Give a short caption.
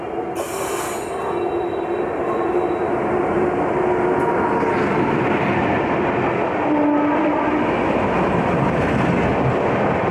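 Indian Railways superfast express train with LHB coaches.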